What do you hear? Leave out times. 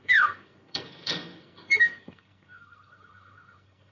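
Bird-like whistling: several short swooping whistles and chirps, a faint wavering trill.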